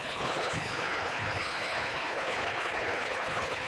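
Basketball bouncing on a gym floor, a string of dull thumps about every half second, under a loud, even wash of crowd and court noise that swells up right at the start.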